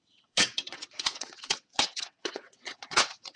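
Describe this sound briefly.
Crinkling and tearing of trading-card packaging, foil pack wrappers and box wrap, as a box of baseball card packs is opened by hand. The sound comes in quick, irregular rustles and rips.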